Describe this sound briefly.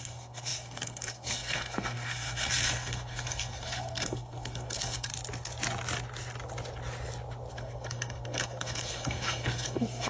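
Paper banknotes and a clear plastic cash envelope rustling and crinkling as bills are pulled out and flipped through by hand: faint, irregular rustles and soft clicks.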